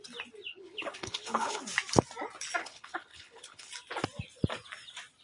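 Chickens clucking, with a few short wavering calls in the first two seconds, among scattered clicks and knocks from the phone being handled.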